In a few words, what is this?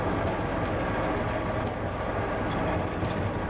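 utility vehicle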